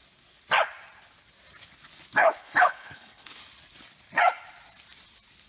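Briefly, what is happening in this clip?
Pembroke Welsh Corgi barking.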